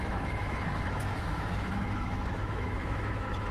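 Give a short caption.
Outboard motor running steadily at trolling speed, a constant hum with the rush of the churning wake and wind over it.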